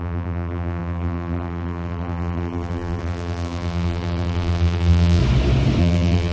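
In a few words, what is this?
traffic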